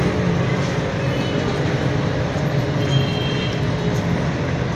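Steady low mechanical rumble with a hum, unbroken throughout.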